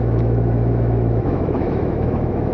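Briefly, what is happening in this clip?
Kawasaki Ninja 1000's inline-four engine running under way, heard from the rider's helmet.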